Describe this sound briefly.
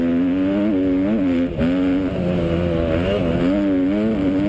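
KTM SX-F four-stroke single-cylinder motocross engine at race pace, its pitch rising and falling again and again as the rider works the throttle and shifts through the gears, with scattered knocks from the bike over the ruts.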